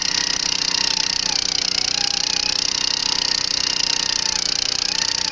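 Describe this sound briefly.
Gas-powered earth auger's small engine running steadily under load as the auger bores into soil, an even, unbroken drone.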